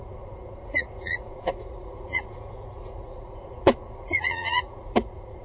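Peregrine falcon giving short, sharp calls, a few single ones and then a quicker run of them about four seconds in, with three sharp knocks in between, over steady background noise.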